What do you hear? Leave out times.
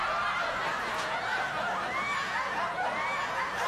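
Audience laughter from a comedy laugh track: many people chuckling and snickering at once.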